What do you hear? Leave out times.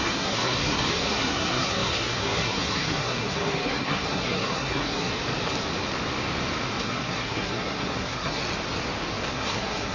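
Steady outdoor city background noise: an even, unbroken hum with no distinct events standing out.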